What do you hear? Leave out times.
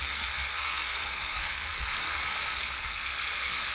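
Wind buffeting the microphone of a small racing vehicle moving fast down a paved road, a steady low rumble under a broad rushing hiss of wind and road noise.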